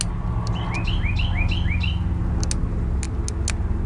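A bird sings a quick run of about five rising-and-falling chirps about a second in, over a steady low rumble, with a few sharp ticks scattered through.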